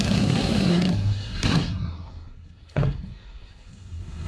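Ryobi cordless impact driver running hard as it sinks a self-tapping Teks screw through a wooden strip into the bus's sheet-metal wall, for about a second, then a shorter burst and a single sharp click a couple of seconds in.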